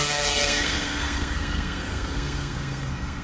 scooter passing by recorded with DPA mics (binaural) and Edirol R-44
Laak, The Netherlands, 2 March 2012